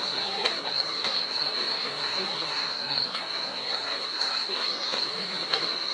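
Insect drone holding one steady high pitch over a background hiss, with a few faint ticks.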